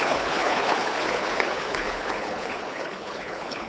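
Audience applauding, a dense steady clapping that slowly tapers off toward the end.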